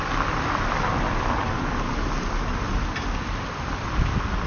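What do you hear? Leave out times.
Inline skate wheels rolling over promenade paving, with wind blowing on the microphone: a steady noise with a few light clicks.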